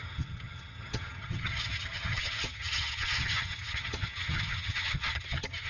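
Wind and blowing snow buffeting a skier's helmet-camera microphone in an avalanche: low, gusty buffeting under a hiss that grows louder about one and a half seconds in as the powder cloud engulfs the camera.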